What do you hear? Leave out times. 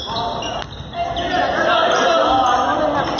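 A basketball dribbling and bouncing on a hardwood gym floor during play.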